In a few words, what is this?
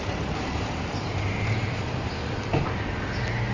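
street traffic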